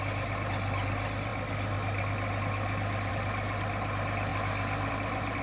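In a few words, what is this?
bulldozer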